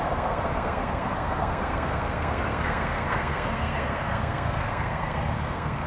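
Steady hum of road traffic, an even rumble with no single vehicle standing out.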